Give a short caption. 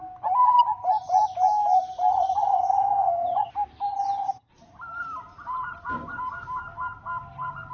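Perkutut Bangkok (zebra dove) cooing in long runs of quick, pulsed notes, the phrases repeating with short breaks, at times on two or three pitches at once as the doves answer each other. Faint high chirps of small birds are heard now and then.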